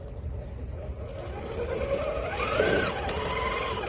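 Electric motor and gears of a Vanquish Ultra 1.9 RC rock crawler whining under load as it climbs a boulder, the pitch rising and falling with the throttle and getting louder from about one and a half seconds in.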